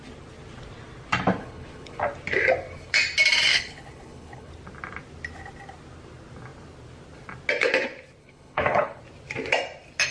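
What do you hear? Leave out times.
Glass jars of nuts and other containers handled on a kitchen counter: scattered clinks, knocks and rattles, with nuts tipped out onto a wooden cutting board.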